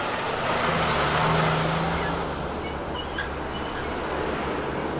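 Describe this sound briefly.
Heavy diesel truck engine of a Kenworth prime mover hauling a fuel tanker road train, running under load as it pulls through and past, with tyre and trailer noise.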